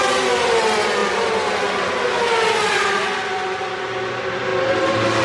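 A 1000cc World Superbike race motorcycle passes at speed down the main straight, its engine note falling in pitch as it goes away. Near the end the next bike's engine swells as it approaches.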